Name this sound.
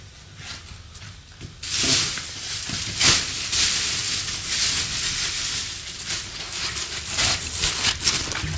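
plastic bag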